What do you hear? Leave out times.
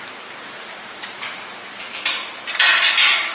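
Stainless steel stockpots and the metal frame of an electric immersion heater clanking and knocking as they are handled and set in place.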